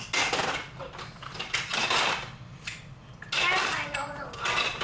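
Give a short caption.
Hard plastic toys clattering and rattling as a child rummages through them by hand, in several uneven bursts.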